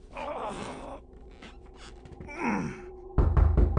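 A man's breathy sigh, then a low falling groan, then a run of heavy knocks on a door near the end.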